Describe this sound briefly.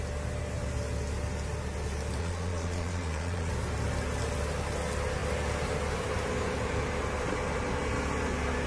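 Claas Lexion combine harvester running steadily while harvesting maize, its engine and threshing machinery making a continuous hum.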